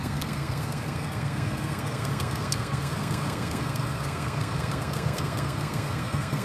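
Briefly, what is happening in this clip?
Steady low mechanical hum of city rooftop machinery and traffic.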